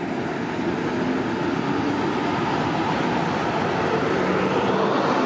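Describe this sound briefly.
An ICE high-speed train running past.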